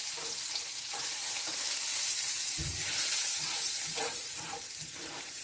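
Hot oil sizzling in a frying pan with a spice tempering of chopped coriander and turmeric, while a silicone spatula stirs it round the pan.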